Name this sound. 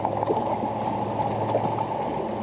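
fish gripper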